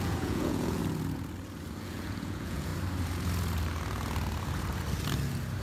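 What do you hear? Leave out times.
A long line of motorcycles riding past one after another, their engines merging into a loud, steady drone.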